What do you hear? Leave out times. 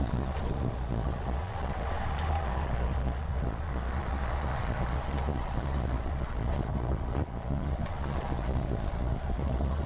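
Steady rushing wind noise buffeting the microphone of a camera on a road bike moving at about 40 km/h.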